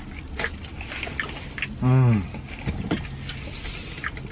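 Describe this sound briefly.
A man chewing and handling food, with scattered small clicks and rustles over a steady low rumble.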